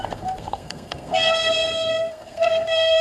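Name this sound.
bicycle brake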